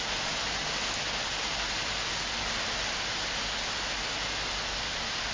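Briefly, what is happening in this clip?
Heavy torrential rain pouring onto a palm-thatch roof and streaming off its edges in a steady, dense hiss.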